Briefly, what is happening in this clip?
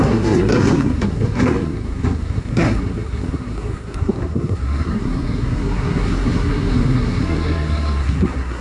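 Mecalac 12MX wheeled excavator's diesel engine running steadily under hydraulic load as the arm swings and digs.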